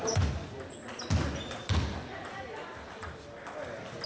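Table tennis rally: three sharp knocks of the celluloid ball on the bats and table. Short high squeaks of shoes on the hall floor can be heard between them.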